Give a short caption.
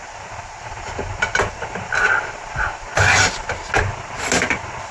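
Steel rods and aluminium linear bearing blocks handled on a wooden board.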